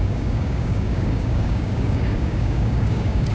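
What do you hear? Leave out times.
Steady cabin rumble of an Airbus A320 in descent, engine and airflow noise heard from a window seat over the wing, deepest in the low range.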